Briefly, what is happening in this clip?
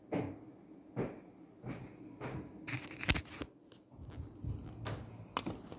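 Handling noise from a phone being picked up and carried.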